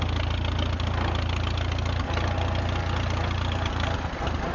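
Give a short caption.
Farmall tractor engine running steadily as the tractor is driven.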